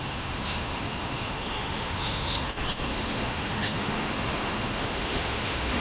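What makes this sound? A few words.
sparrow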